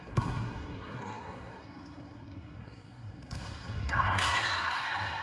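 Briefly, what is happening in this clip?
Volleyball being struck in a large, echoing gym.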